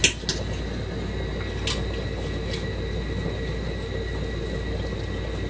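Cream sauce with sausage simmering in a stainless steel skillet: a steady hiss and bubbling over a low hum, with a few sharp pops or clicks, the loudest about half a second in.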